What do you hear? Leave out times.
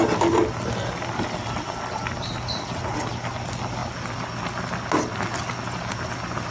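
A ladle clinks and scrapes against a stainless steel pot in several short bursts while stirring and scooping a boiling fish soup. Under it runs the steady bubbling of the rolling boil.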